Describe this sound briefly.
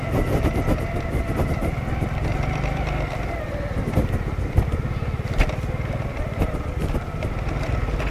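Heavy vehicle engines running steadily.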